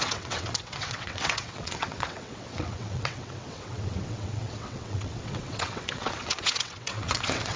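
A hardcover picture book being handled: paper rustling and scattered small clicks and taps as the open book is lifted up, held, lowered again and a page is taken to turn.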